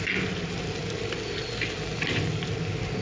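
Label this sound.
stirring spoon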